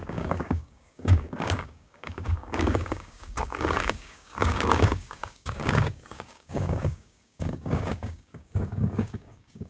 Walking up and down wooden steps with snow on them at different speeds.